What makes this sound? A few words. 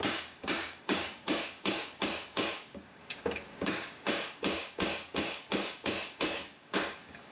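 hammer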